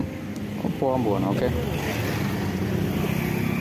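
A motorcycle and a car driving by on the street, their engines running steadily and drawing nearer over the last two seconds. A brief voice is heard about a second in.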